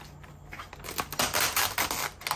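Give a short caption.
Thin clear plastic film crackling and crinkling in irregular bursts as it is picked at and peeled back off a plastic chocolate tray. The seal is very strong and comes away in stages.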